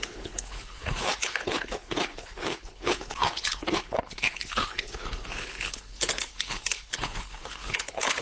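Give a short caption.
Crunching and cracking of teeth biting into a block of ice coated in matcha powder, a dense run of sharp cracks one after another.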